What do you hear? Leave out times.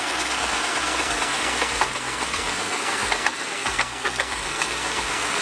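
Small homemade jaw crusher driven by a small gasoline engine, running steadily while it breaks concrete blocks. The engine hum mixes with a steady grinding and scattered sharp cracks of stone breaking between the jaws.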